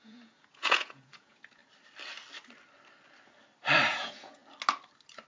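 Mouth sounds of a man biting and chewing something crunchy held in his mouth, close to the phone's microphone. A few short rustly bursts come first, the loudest about three and a half seconds in, then a quick run of crunching chews.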